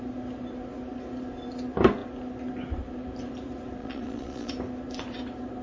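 A person eating quietly: soft, wet chewing and small clicks, with one brief knock about two seconds in, over a steady low hum.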